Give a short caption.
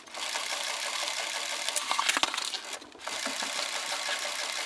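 Industrial sewing machine stitching through foam-backed vinyl linoleum flooring.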